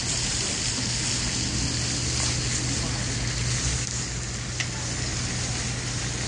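Steady low drone of an idling engine, with a steady hiss above it.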